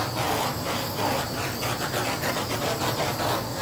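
A steady hiss with a faint, even pulsing about three times a second from a small handheld tool worked over a wet acrylic pour painting, cut off with a click at the very end.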